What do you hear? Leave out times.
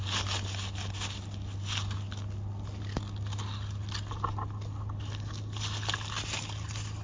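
Dry leaf litter and twigs crackling and crunching as a person moves a hand through them on the forest floor, with scraping and rustling, over a steady low hum.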